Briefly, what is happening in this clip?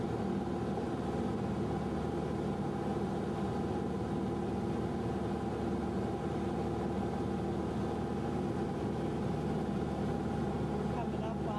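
Steady drone of an aircraft's engine heard from inside the cabin, several fixed tones over a constant rushing noise.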